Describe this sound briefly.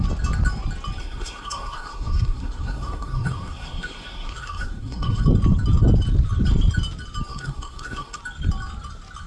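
Flock of sheep grazing.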